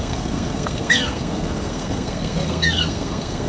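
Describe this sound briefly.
Asian small-clawed otter squeaking.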